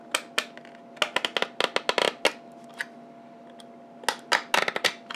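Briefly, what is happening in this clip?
Thin 3D-printed plastic mesh being picked and broken out of the cutouts of an enclosure panel with a metal tool and fingertips: irregular sharp clicks and snaps.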